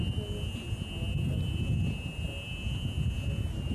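Electric Club Car golf cart's warning buzzer sounding a steady high-pitched tone as the cart backs away, over gusty wind rumble on the microphone.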